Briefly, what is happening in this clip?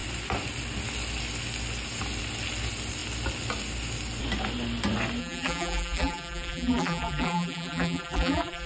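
Chopped shallots and tomatoes frying in hot oil in a pan with a steady sizzle, while a metal spatula stirs them, clicking and scraping against the pan many times.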